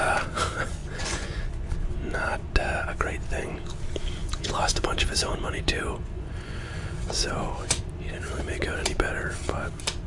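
Close, soft whispering into the microphone, broken by frequent short clicks from gum chewing and from baseball cards being flipped in the hands.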